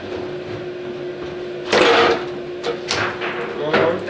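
Table football shot: a sharp loud bang about two seconds in as the ball is struck and hits the goal, scoring, followed by a few lighter clicks of ball and rods.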